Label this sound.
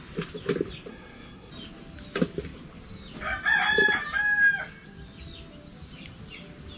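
rooster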